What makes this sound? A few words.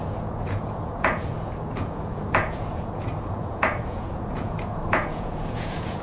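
floor jack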